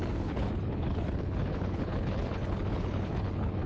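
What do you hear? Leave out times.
Kawasaki VN1600 Mean Streak's V-twin engine running steadily while the motorcycle cruises along a country road, mixed with heavy wind noise on the microphone.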